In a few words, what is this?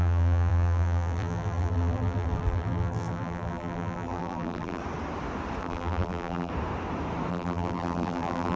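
traffic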